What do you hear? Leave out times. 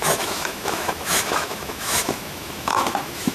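Coloured pencil scratching on paper in quick back-and-forth strokes while shading.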